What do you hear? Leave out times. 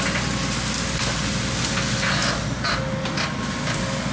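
A John Deere excavator's diesel engine runs steadily while the machine drags an uprooted tree and brush. Branches crack and snap several times, in sharp single cracks spread through the stretch.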